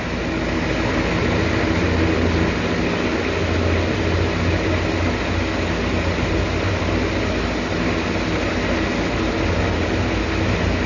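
A steady low mechanical hum with faint steady tones in it, like a motor running without a break.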